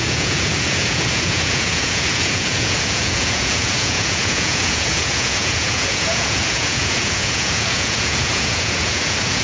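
Steady rushing noise of a waterfall, slowly growing fainter.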